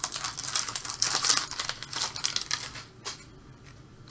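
Foil trading-card pack wrapper crinkling as it is peeled open by hand, in dense crackles for about three seconds, then fainter, with one sharp click a little after three seconds in.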